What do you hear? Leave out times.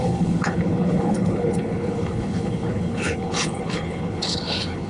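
Aerosol wound spray hissing as it is sprayed onto a maggot wound on a dog's paw: a brief spurt.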